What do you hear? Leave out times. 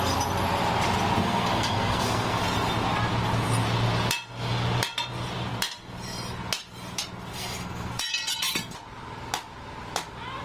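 Hammer blows on red-hot leaf-spring steel on an anvil, over a steady hum.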